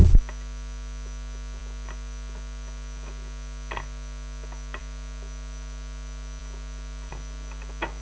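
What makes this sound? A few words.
mains hum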